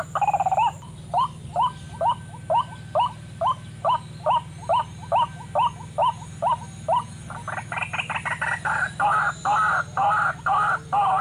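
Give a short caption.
White-breasted waterhen calling.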